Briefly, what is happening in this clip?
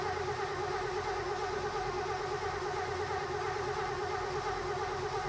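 1937 Terraplane Six's flathead straight-six turned over steadily on its starter motor with the ignition coil removed, so it spins without firing. The cranking starts abruptly and goes on unbroken, drawing fuel up to the carburettor before the first start.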